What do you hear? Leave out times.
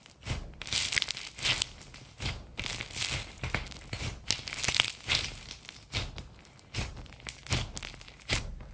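Clear slime mixed with glitter and small beads being kneaded and pressed by hand.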